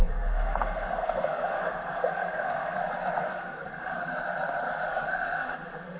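Underwater recording on a lake bed: one heavy low thump, then a steady hissing whirr carried through the water that cuts off abruptly shortly before the end.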